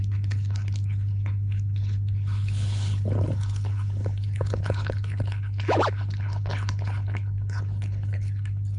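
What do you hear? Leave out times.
Cats chewing and crunching treats, imitation crab stick and dried sardines (niboshi).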